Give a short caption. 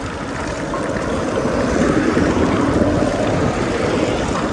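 Rushing street noise heard from a moving bicycle.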